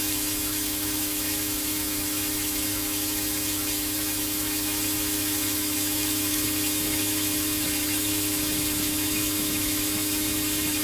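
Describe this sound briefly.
Model aircraft's motor and propeller heard from on board.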